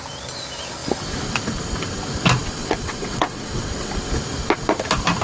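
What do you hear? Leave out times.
Camp breakfast cooking.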